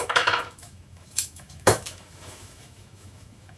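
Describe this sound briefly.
Scissors cutting bonded polyester batting.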